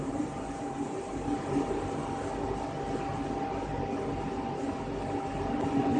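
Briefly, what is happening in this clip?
Pellet mill production line machinery running steadily.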